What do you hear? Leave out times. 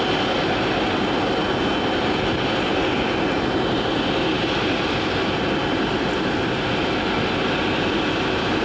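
Boeing 777-300ER's twin GE90-115B turbofan engines running at low taxi power as the airliner taxis: a steady jet rumble and hiss with a faint high fan whine that wavers slightly.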